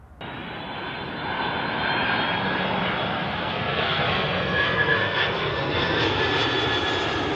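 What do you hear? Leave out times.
Boeing 767-400ER jet on landing approach passing overhead.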